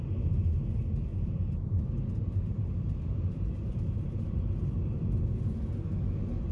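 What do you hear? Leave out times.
Steady low rumble of engine and road noise inside a Honda HR-V's cabin while it drives along at an even pace.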